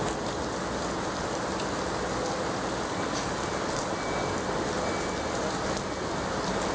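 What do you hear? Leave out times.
Heavy typhoon rain falling steadily onto a flooded street, a continuous even hiss.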